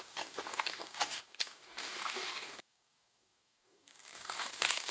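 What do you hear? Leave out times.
Close-miked eating.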